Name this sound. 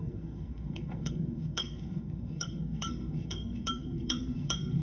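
electric wine opener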